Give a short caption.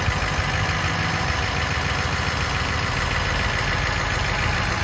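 Ford F-350 Super Duty dump truck's engine idling steadily, with one brief knock late on.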